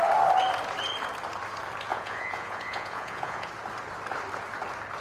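Audience applauding after a dance performance, with whoops in the first second and a few short whistles; the applause dies down.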